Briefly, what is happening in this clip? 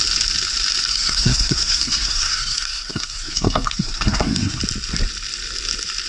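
Water sound heard underwater during a freedive: low, muffled rushing and sloshing.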